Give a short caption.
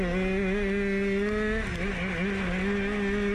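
200cc four-stroke single-cylinder racing kart engine heard on board at speed.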